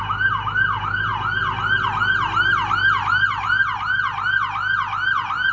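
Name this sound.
police siren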